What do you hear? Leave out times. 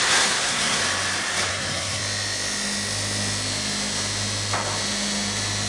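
Double-head pallet stringer notcher running with a steady motor hum.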